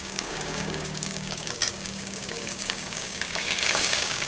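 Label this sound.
frying food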